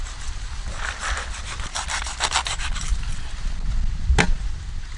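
A large knife sawing through the base of a giant trevally's pectoral fin in a run of rasping strokes, with one sharp click about four seconds in.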